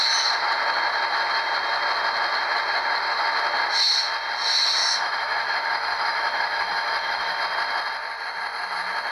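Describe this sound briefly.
An HO-scale VIA Rail F40PH-2D model locomotive's onboard sound system playing a steady diesel engine sound through its small speaker as the model creeps along at speed step one.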